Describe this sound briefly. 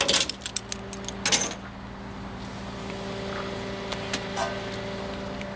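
Rollback tow truck's engine running steadily.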